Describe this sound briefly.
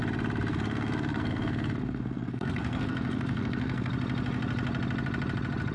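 Two-wheel walking tractor's single-cylinder diesel engine running steadily under load as its wheels churn through deep paddy mud.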